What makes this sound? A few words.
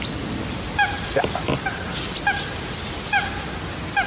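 animal call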